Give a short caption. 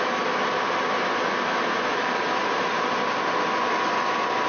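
Steady machine-shop drone: a constant hiss with a steady hum tone running through it, unchanging throughout.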